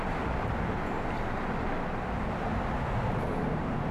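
Steady rumble of road traffic on the concrete bridge overhead, heard from beneath the deck.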